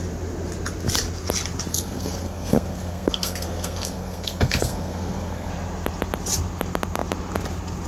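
Scattered light taps, clicks and rustles of kittens playing with toys on a wooden floor and a cardboard scratcher, with a quick run of sharp clicks a little past the middle. A low steady hum runs underneath.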